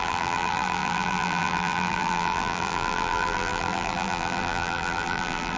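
High-pressure triplex plunger pump of a 1100 bar hydro jetting machine, driven by a 150 HP electric motor, running steadily with a constant whine over a low hum.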